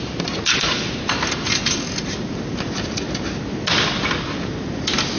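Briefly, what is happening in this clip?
Small metal fasteners (nuts, bolts, washers and lock washers) clicking and clinking as they are picked through and fitted by hand.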